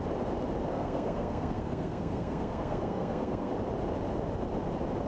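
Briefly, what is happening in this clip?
Steady wind buffeting the microphone of a camera on a moving motorcycle at road speed, with the bike's running and road noise mixed underneath.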